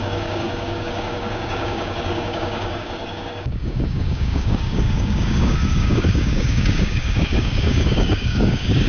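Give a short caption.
A Toshiba sewing machine runs steadily with an even motor hum as it stitches binding onto PVC mesh.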